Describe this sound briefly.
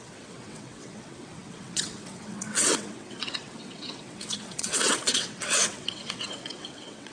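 Close-up chewing and crunching of a crisp tortilla pizza, with a few sharp clicks and clinks among the bites.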